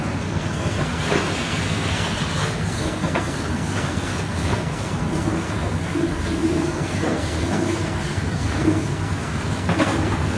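PFM Pearl horizontal flow-wrapping machine running, a steady mechanical rattle and hum with irregular sharp clicks and a repeating clatter.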